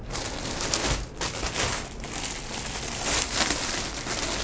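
Bags and purses rustling and crinkling as they are rummaged through by hand to pick out the next one: a continuous scratchy rustle with a few louder crinkles.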